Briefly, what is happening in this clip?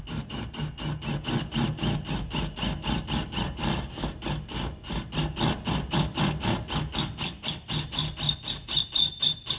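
Cordless drill boring out a pilot hole in a Land Cruiser's sheet-metal door.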